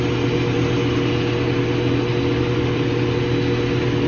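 Steady electric hum from a running motor, with a constant hiss under it and no change in pitch or level.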